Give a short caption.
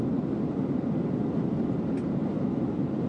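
Steady cabin roar of a Boeing 737-900ER in flight: the CFM56-7B engines and rushing airflow heard through the fuselage.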